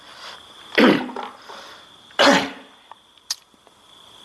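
A man coughs twice, about a second and a half apart, followed by a small click, over a faint steady high whine.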